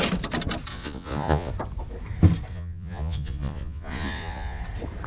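Irregular knocks and clatter on a small fishing boat's deck while a caught trout is handled, with a cluster of sharp knocks at the start, a single knock about halfway and a sharp click at the end.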